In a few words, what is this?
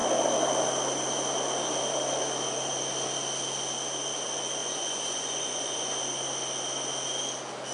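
cicada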